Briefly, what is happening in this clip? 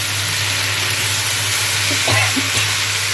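Vegetables and pui shaak (Malabar spinach) leaves frying in a metal wok with a steady sizzle, with a few short scrapes and clicks of a metal spatula as they are stirred.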